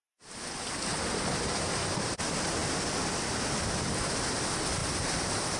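Rushing whitewater heard close up from a packraft on the rapid: a loud, steady wash of moving water that starts suddenly about half a second in, with a brief dropout near the middle.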